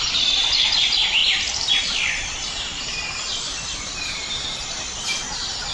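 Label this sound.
bird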